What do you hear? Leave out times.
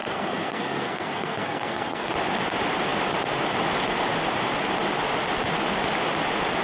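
Steady rain falling.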